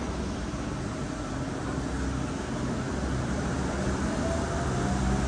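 Sentosa Express monorail train running past the station platform: a steady low rumble with a faint motor whine that rises slightly in pitch about two-thirds of the way through, growing a little louder near the end.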